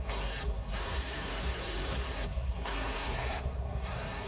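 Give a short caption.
Truck air horn sounding in four blasts: a short toot.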